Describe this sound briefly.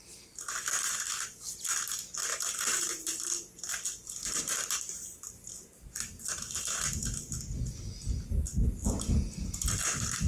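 Crinkling of a crunchy-snack bag being handled.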